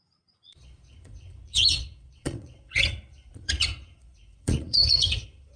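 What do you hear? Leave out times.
Oriental magpie-robin singing: several bursts of fast, varied whistled and warbled phrases.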